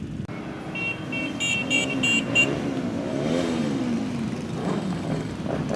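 A procession of motorcycles riding past, engines revving up and dropping back as they go by. A horn gives a quick string of short beeps between about a half and two and a half seconds in.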